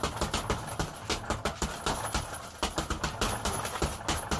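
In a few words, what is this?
punching bag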